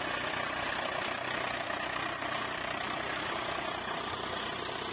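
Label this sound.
tractor engine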